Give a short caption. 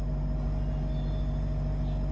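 A steady low hum that stays level.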